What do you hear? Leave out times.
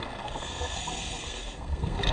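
Scuba diver breathing through a regulator underwater.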